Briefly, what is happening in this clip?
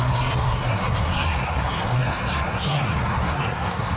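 Outdoor ambience full of short bird chirps and twitters, scattered throughout over a steady low background noise.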